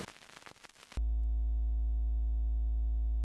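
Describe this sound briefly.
A steady electrical hum with a buzzy row of overtones, in two stretches.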